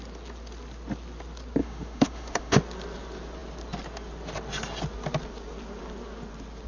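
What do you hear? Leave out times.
Honey bees humming steadily over an open hive, with a few sharp clicks and knocks of a metal hive tool levering the wooden frames apart.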